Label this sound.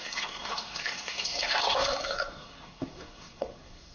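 water tap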